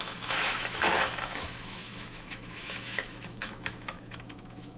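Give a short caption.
Handfuls of dry spaghetti being snapped in half by hand: crackling and rustling of the brittle strands.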